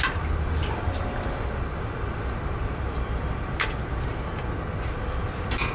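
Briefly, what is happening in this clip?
Half a dozen sharp clicks and knocks at irregular intervals over a low steady hum, with faint short high chirps in between.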